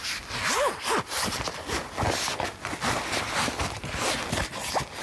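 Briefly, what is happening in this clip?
Black nylon AmazonBasics DSLR camera backpack being handled while a tablet is worked into its front panel: zipper and fabric rustling.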